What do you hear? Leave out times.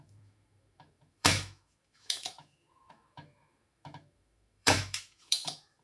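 About a dozen sharp clicks and knocks at irregular intervals, several in close pairs, from hand tools and parts being worked on a motherboard while its swollen capacitors are replaced.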